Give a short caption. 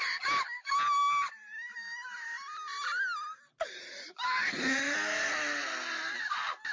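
High-pitched squealing, wheezing laughter in loud repeated bouts, broken by short gaps.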